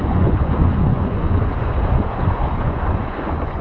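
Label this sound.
wind and water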